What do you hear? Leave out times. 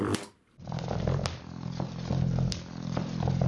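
High-voltage arc of a Jacob's ladder fed by series-connected microwave oven transformers, buzzing steadily with crackling snaps.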